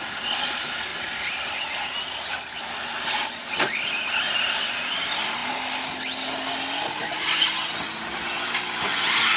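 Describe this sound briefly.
Several electric 1/10-scale RC short course trucks racing on a dirt track: a high-pitched whine from their brushless motors and drivetrains, rising and falling as they accelerate and brake, with tyres scrabbling on loose dirt.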